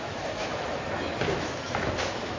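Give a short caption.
Ten-pin bowling alley din: bowling balls rolling down the lanes and pins clattering.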